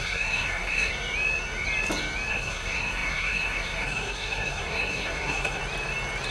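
Level crossing yodel alarm sounding: a warbling tone that steps up in pitch and repeats about three times a second, the warning that the barriers are lowering for an approaching train. A single knock about two seconds in.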